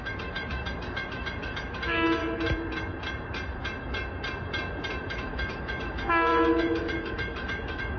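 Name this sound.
crossing bell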